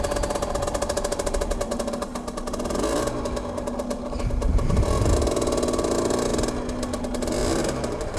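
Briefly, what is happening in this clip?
Aprilia motorcycle engine running as the bike pulls away and rides slowly, its revs rising and falling several times.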